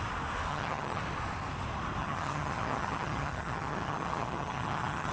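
Steady rushing noise with a low, gusting rumble of wind on the microphone.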